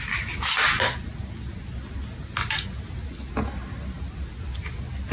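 Tarot cards handled and a card laid onto a table: a few soft, brief swishes and taps, the loudest about half a second in.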